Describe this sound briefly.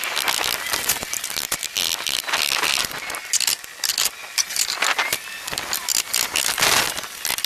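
Hammer driving nails through metal framing brackets into pressure-treated lumber: a fast, irregular run of sharp knocks and metallic clinks.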